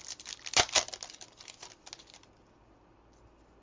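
A Select NRL trading card pack's wrapper being torn open and crinkled: a dense run of crackles for about two and a half seconds, with two sharp loud snaps about a second in.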